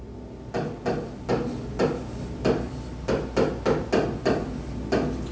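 Stylus pen tapping and clicking against a touchscreen display while writing a word: a string of light, slightly irregular clicks, about three a second.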